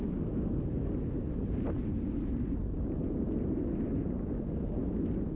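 Wind buffeting the microphone while on the move: a steady low rumble with no clear engine tone.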